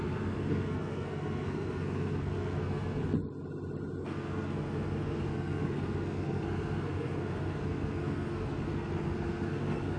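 Heavy diesel engine running steadily with a deep, even drone. The sound briefly dulls and drops in level about three and a half seconds in.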